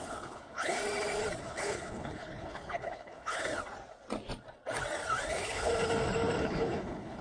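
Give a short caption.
Traxxas Unlimited Desert Racer RC car's brushless electric motor and drivetrain whining, the pitch rising and falling again and again with bursts of throttle. Underneath is a rough rumble of the chassis and tyres bouncing over grass, heard from a camera strapped to the car.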